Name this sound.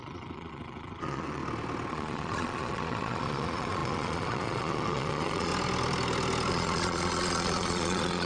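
backhoe loader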